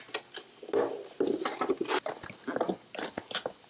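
Plastic headlight housing being handled and fitted together: scattered small clicks, crackles and scrapes of plastic, the loudest about a second in.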